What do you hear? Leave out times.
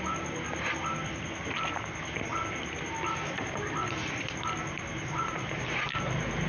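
Eating rice and fish curry by hand from a steel plate: sharp clicks of fingers and rice against the metal and chewing.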